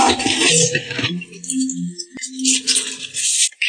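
Noodles slurped up from a pot: a short, sharp slurp right at the start, the loudest sound, and a longer one in the last second. Between them come a few short, steady low tones.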